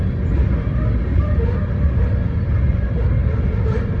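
Cars of a CN coal train rolling past a grade crossing: a steady rumble of steel wheels on rail.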